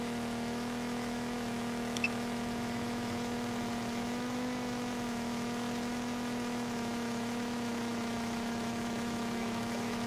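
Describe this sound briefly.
DJI Mavic Pro quadcopter hovering, its propellers making a steady bee-like buzzing hum whose pitch wavers slightly.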